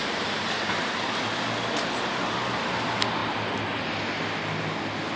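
City street traffic noise: a steady wash of passing vehicles, with a low engine hum from a nearby vehicle growing stronger in the second half.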